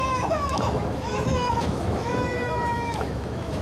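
A baby crying faintly, in three drawn-out high wails.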